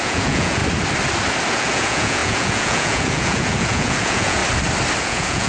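Shallow river rapids rushing over rocks in a steady, even roar of water, with wind buffeting the microphone.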